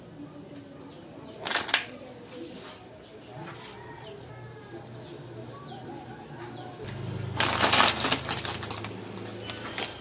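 Plastic instant-noodle packet crinkling and rustling in short bursts, the longest and loudest a little after halfway, over a low steady hum.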